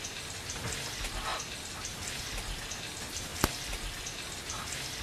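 Flour-dredged chicken thighs frying in a little olive oil: a steady, quiet sizzle full of small pops and crackles, with one sharper click a little before three and a half seconds in.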